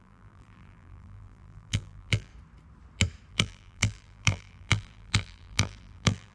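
Axe chopping wood: about ten sharp blows, two close together about two seconds in, then a steady run of about two strikes a second.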